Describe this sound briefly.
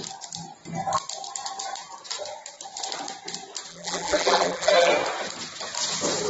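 Mustard seeds, cumin and urad dal frying in a little hot oil in a steel pan, a tempering beginning to splutter: faint, irregular crackling and popping.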